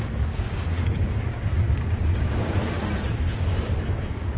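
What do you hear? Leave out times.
HO scale model passenger train running past close by: the steady low rumble of the locomotive's motor and the cars' wheels rolling along the track, with a few faint clicks.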